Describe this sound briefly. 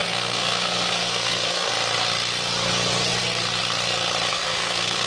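Antique tractor engine running steadily under load as it pulls a weight-transfer sled down the track.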